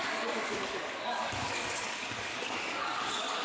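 Players calling out in a large sports hall, with one thud of a football striking the hard court about one and a half seconds in.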